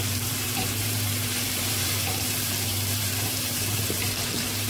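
Chopped onions, tomatoes and ginger-garlic frying in oil in a nonstick pan, a steady sizzle as they are stirred with a spatula. A steady low hum runs underneath.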